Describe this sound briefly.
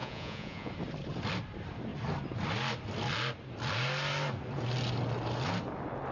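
Lucas Oil Bigfoot monster truck's engine revving hard and easing off over and over as it drives its freestyle run, with repeated sudden loud knocks and bangs through it.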